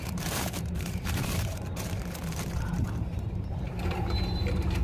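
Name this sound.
plastic bag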